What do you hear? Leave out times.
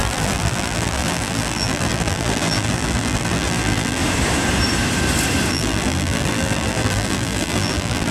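Autorack freight cars rolling past at close range: a steady rumble of steel wheels on the rails.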